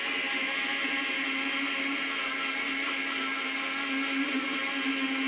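Countertop blender running with a steady whir as oil is drizzled in through the lid, whipping the mixture into a mayonnaise-like emulsion.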